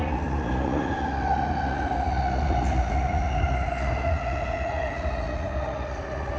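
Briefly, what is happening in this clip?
E233-series electric train running through a tunnel.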